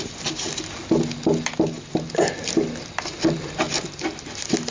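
Gloved hands working a rusty brake pedal on its pivot shaft under a car chassis: irregular light metallic clicks and knocks, some with a brief ring, as the pedal is shifted against parts that keep it from sliding off.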